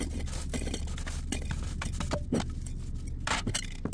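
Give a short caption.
Dry, crisp freeze-dried chicken pieces being scraped off a metal sheet pan and dropped into a glass jar: a string of scrapes, light crunches and clinks.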